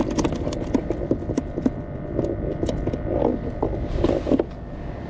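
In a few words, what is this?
kayak knocks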